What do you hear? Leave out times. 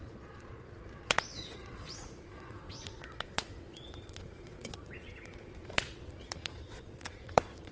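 Bonfire crackling.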